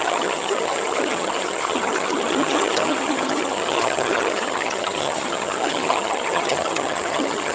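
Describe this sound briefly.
River current rushing steadily over a shallow, choppy riffle, an even flowing-water noise with no let-up.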